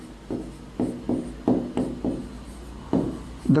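Stylus writing on the glass of an interactive touchscreen display: a quick run of short taps and scratches, about three a second, as letters are drawn. A man's voice comes in near the end.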